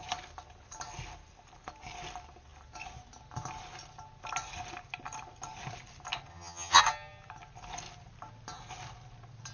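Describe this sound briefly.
Hand mixing chopped bitter gourd, onion and garlic in a stainless steel bowl: frequent light clicks and knocks against the steel.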